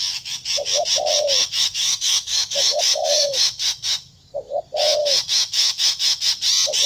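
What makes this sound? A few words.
dove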